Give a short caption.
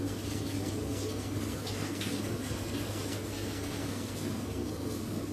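Tap water running into a metal basin, with light splashing as hands wash in it, over a steady low hum.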